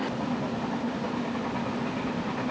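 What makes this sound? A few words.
steam train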